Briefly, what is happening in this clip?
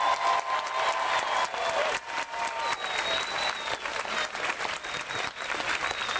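Large crowd applauding steadily, with shouts and whistles rising and falling over the clapping.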